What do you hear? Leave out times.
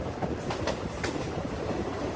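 Passenger train running on the rails, heard from aboard: a steady rumble with the wheels clicking over rail joints, and brief high-pitched wheel squeals a few times.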